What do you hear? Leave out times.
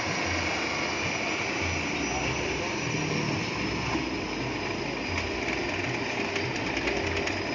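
Electric sago grating machine running, its spiked steel drum rasping a split sago palm trunk section pushed into the hopper by hand. A steady grinding noise with a high whine over it.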